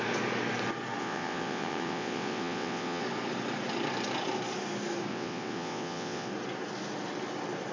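A.O. Smith Legend 2000 commercial boiler running, a steady mechanical hum with several steady tones from its induced-draft blower, firing burner and water pump. The owner reckons the pump is probably the next part to go.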